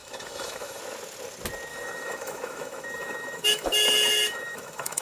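A vehicle horn toots once, for under a second, about three and a half seconds in. It sounds over a steady engine-like drone, with a single knock about one and a half seconds in.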